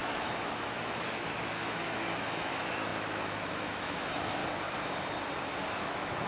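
Boeing 737 jet engines running steadily at low power as the airliner taxis and turns onto the runway: an even, unbroken engine noise with a low hum underneath.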